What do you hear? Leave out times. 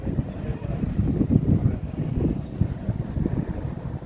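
Town street ambience: road traffic going by.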